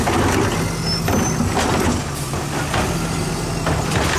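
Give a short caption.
Natural-gas-powered automated side-loader garbage truck running, with repeated sharp clanks and bangs as its lift arm tips a cart and trash slams into the hopper.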